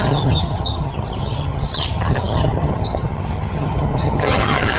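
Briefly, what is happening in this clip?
Scattered knocks of a knife on a cutting board as tomatoes are diced.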